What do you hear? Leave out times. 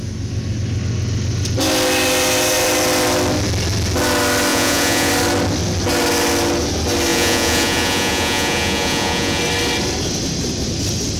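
Diesel freight locomotives' multi-note air horn sounding four blasts as the lead units pass.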